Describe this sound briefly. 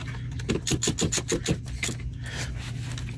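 Ratchet wrench clicking in short quick runs as it is worked back and forth, tightening a high-pressure fuel pump's mounting bolt.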